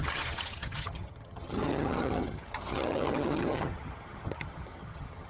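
Plastic bag of frozen hash browns crinkling and crackling as it is emptied and handled, followed by two short noisy swells of rustling about two and three seconds in.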